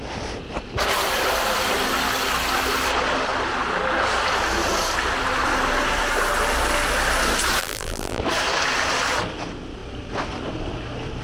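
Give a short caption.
Indoor mall fountain: water splashing steadily into its basin as a continuous rushing hiss, dropping away briefly a few times.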